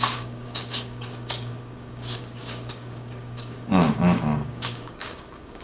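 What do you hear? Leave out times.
Snow crab leg shells being cracked open with the teeth and the meat sucked out, close up: irregular sharp cracks and clicks.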